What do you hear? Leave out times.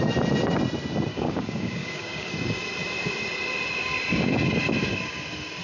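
A Trenitalia ETR 521 'Rock' electric multiple unit pulling away, its traction drive whining in faint tones that rise slightly as it accelerates.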